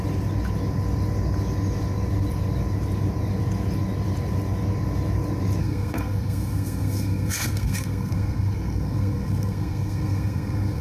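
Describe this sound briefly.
Steady low outdoor rumble with a faint steady high tone behind it. A few short sharp clicks of PVC pipe fittings and cement brush being handled come through.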